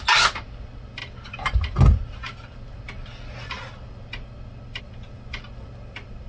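A cordless drill runs briefly at the start, and a single thump follows about one and a half seconds in. After that a clock ticks steadily, about one tick every two-thirds of a second.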